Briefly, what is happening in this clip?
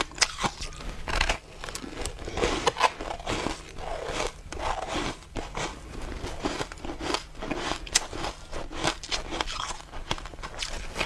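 Bites into a frost-coated block of ice and chewing of the ice: a steady, unbroken run of crisp crunches.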